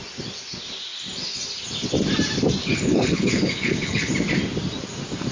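Birds chirping outdoors over an uneven low rumble that grows louder about one and a half seconds in.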